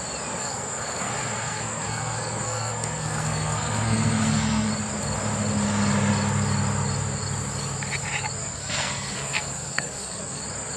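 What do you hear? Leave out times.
Outdoor insect chorus.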